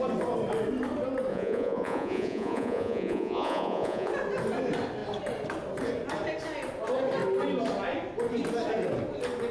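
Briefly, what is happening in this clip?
Table tennis balls clicking off bats and tables, with overlapping rallies at several tables giving a continuous, irregular patter of hits. Voices chatter underneath.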